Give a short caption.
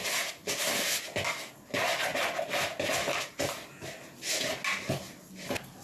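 Hands kneading soft flour-and-water dough in a plastic mixing bowl, working it until smooth: a run of irregular rubbing strokes as the dough is pressed and turned against the bowl.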